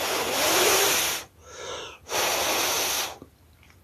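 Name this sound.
breath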